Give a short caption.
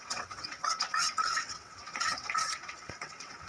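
A metal spoon scraping and knocking against a small steel bowl, with short ringing clinks.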